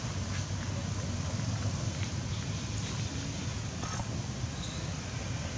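Outdoor ambience: a steady low rumble with faint scattered clicks, and one brief call about four seconds in.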